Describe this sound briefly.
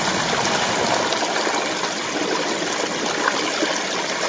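Shallow mountain stream running over rocks: a steady rush and trickle of water.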